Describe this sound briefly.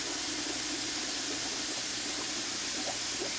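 Steady stream of water from a kitchen faucet pouring into a metal pressure cooker packed with jars, splashing onto the perforated rack and into the pooling water.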